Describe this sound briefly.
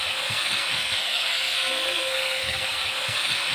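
Corded electric angle grinder running at full speed with a steady whine, its disc grinding against a steel box-tube bracket with a loud, continuous hiss.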